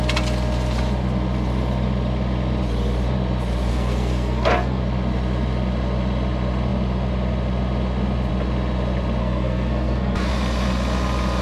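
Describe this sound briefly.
Kubota U25 mini excavator's diesel engine running steadily while the boom, bucket and thumb work a brush pile, with a few sharp clicks.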